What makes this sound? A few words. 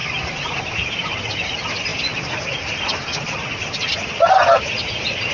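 quail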